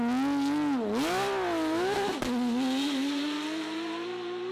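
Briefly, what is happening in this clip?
Porsche 911 GT3 rally car's flat-six engine at full attack.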